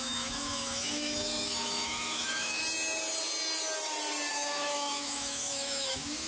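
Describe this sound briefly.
Handheld electric power tool cutting through a boat's wooden deck, its motor pitch wavering up and down as it loads and frees.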